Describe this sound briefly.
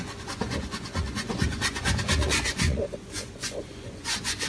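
A bristle brush scrubbing and dabbing fairly dry black acrylic paint onto a stretched canvas, in quick, repeated, scratchy strokes.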